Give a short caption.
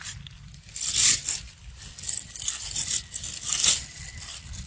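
Dry fallen leaves crackling and rustling in several short bursts as a young macaque moves and forages among them.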